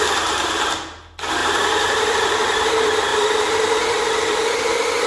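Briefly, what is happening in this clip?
Milwaukee M18 compact brushless drill boring a 1-inch spade bit into a thick wooden block.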